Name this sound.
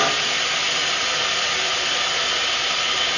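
water flow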